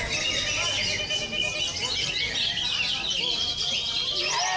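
Green leafbird (cucak ijo) and other songbirds singing together in a dense run of rapid chirps and whistles. A lower, held call comes in near the end.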